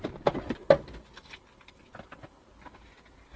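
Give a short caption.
Car cabin rumble from engine and tyres on a wet road.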